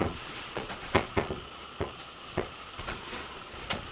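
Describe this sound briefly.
Footsteps and small knocks of someone walking through a camper's interior.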